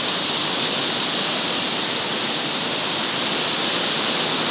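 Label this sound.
river rapids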